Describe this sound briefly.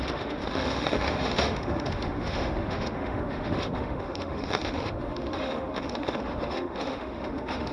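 Wind noise on the microphone of a camera riding on a moving bicycle, mixed with road and tyre noise and frequent small rattles over bumps.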